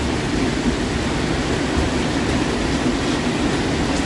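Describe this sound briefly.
Heavy rain driven by strong wind in a thunderstorm: a steady rushing hiss with no breaks.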